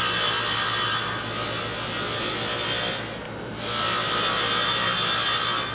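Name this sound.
grinding wheel dresser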